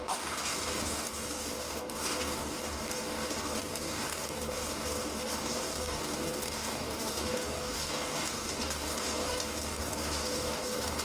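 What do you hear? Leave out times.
Stick-welding arc with a 7018 low-hydrogen electrode.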